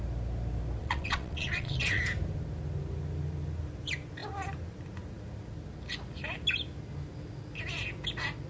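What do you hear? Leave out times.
Green budgerigar sleep-talking.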